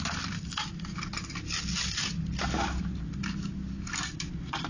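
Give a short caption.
The cardboard-and-plastic blister pack of a die-cast toy car being torn open by hand: tearing card and crinkling plastic, with many sharp cracks and snaps, over a low steady hum.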